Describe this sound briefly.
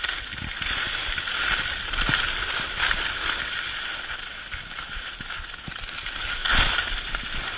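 Skis scraping and hissing over packed, chopped-up snow on a downhill run, with wind rumbling on the microphone. The sliding noise fades as the run goes on.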